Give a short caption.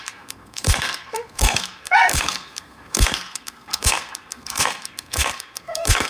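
Daisy Powerline 426 CO2 BB pistol fired in a quick string.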